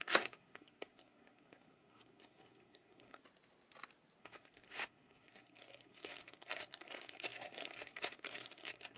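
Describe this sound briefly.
Thin plastic packaging bag crinkling and rustling as it is handled and pulled out of a small cardboard box, in two stretches. A few sharp clicks of packaging being handled.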